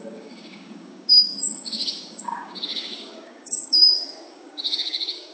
Sound effects > Animals
forest birds 1
Isolated bird calls in forest. Location: Poland Time: November 2025 Recorder: Zoom H6 - SGH-6 Shotgun Mic Capsule
autumn, birds, birdsong, isolated